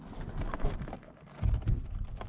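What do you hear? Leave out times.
Canoe hull being dragged over gravel.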